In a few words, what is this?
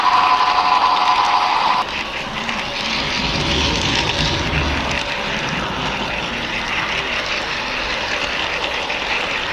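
model train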